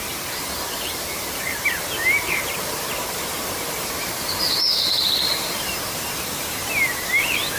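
Outdoor ambience: a steady low background hiss with small birds chirping, short quick chirps scattered through it and one buzzy trill about five seconds in.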